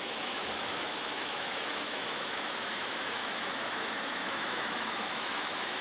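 O gauge electric train running on its track: a loud, steady, even noise with no clear pitch or rhythm.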